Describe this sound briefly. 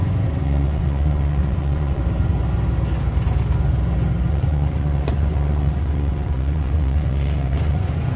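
Side-by-side UTV engine running as it drives slowly down a steep dirt trail.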